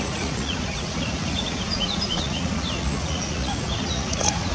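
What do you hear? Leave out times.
Birds chirping in many short, high calls over a steady low background rumble.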